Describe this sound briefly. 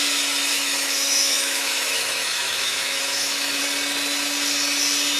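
A table saw ripping a wooden board.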